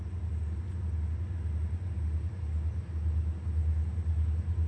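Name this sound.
diesel locomotive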